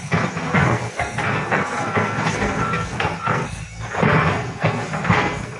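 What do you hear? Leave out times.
Volvo crawler excavator's diesel engine running under load as its bucket works through loose rocks, with irregular scraping and clattering of stone in uneven surges.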